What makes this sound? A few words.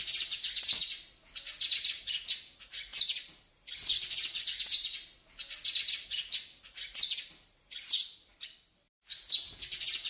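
sparrow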